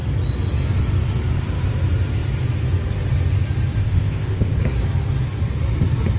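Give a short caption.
Steady low rumble of road traffic, motorcycles and cars waiting at a railway level crossing.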